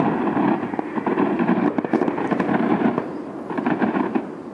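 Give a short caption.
Aerial fireworks display.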